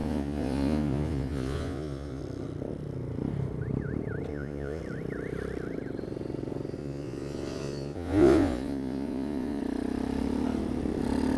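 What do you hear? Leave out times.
Small 50cc monkey bike's single-cylinder engine running while riding.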